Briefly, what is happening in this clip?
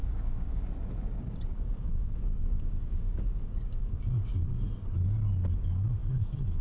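Car cabin noise while driving: a steady low rumble of the engine and tyres on the road.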